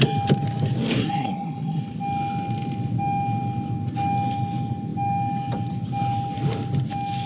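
Honda Civic Si's warning chime beeping steadily, one long beep about every second, with the driver's door open and the key in, over a low steady rumble and a few light clicks.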